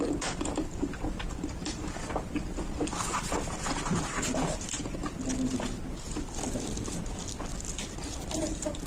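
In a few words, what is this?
chewing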